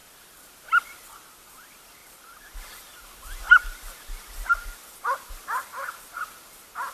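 A dog giving a string of about ten short, high, whining yips, each falling in pitch, starting about a second in and coming faster in the second half.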